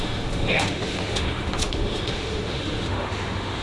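Outdoor background murmur of people, with a man saying a single short "yeah" about a second in.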